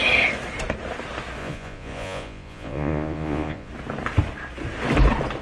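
Soft rustling and a few light knocks, with one sharp thump about five seconds in.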